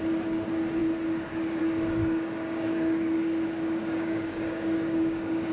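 Boeing 777-300 airliner rolling out on the runway after landing. Its twin jet engines give a steady loud rush of noise with a constant droning tone running through it.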